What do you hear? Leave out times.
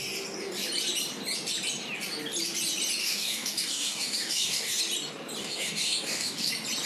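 Many caged finches chirping and twittering at once in a dense, busy chorus.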